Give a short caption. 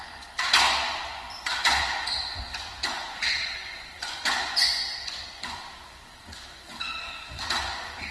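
Squash rally.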